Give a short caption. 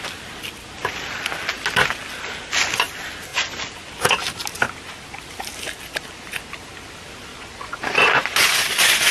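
Rustling and crinkling with scattered clicks and knocks, in two longer stretches.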